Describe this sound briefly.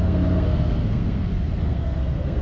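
Vehicle engine running under steady road and wind rumble, its tones falling as it slows down.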